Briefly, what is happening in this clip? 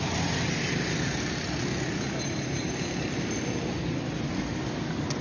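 Steady street noise with a low rumble of passing traffic.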